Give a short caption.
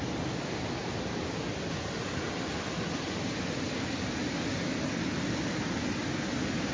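Steady rushing of a nearby waterfall, an even hiss of falling water.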